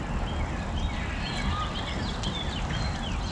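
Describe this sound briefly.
Wind buffeting the microphone, with birds chirping in the background.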